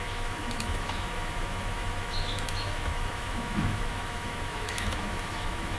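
A few scattered computer mouse clicks over a steady electrical hum and low background rumble from the recording microphone.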